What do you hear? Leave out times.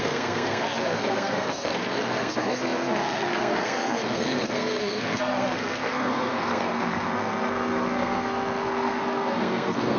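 Several short-track stock-car engines at racing speed, the field running under green after a restart. Their pitch rises and falls over and over as cars accelerate off the turns and pass by.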